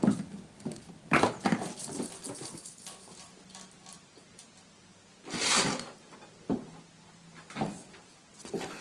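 Kittens at play: paws thumping and scrabbling on a wooden floor and a cardboard box. Irregular knocks throughout, with a longer rustling scrape a little past the middle.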